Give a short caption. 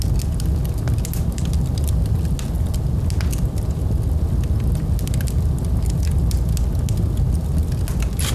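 Wood logs burning in a fireplace: a steady low rumble of flames with scattered crackles and sharp pops.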